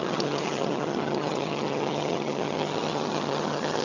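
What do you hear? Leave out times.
Ocean surf breaking and washing onto a sandy beach: a steady rushing that holds at an even level.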